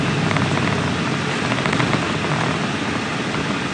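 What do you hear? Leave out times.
Cabin noise inside a 2005 MCI D4500CL coach as it moves off and rolls along: a steady hiss of engine, tyres and air.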